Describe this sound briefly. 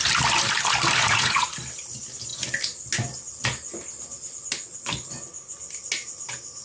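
Water splashing in a metal basin as spinach leaves are swished and rinsed by hand under a tap, in two longer bouts of sloshing with scattered drips and small clicks between.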